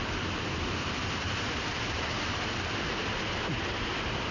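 Waterfall rushing steadily.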